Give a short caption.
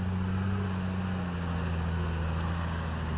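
Nissan 4x4's engine pulling through a flooded, muddy track, its pitch rising and falling with the throttle and growing louder as it nears.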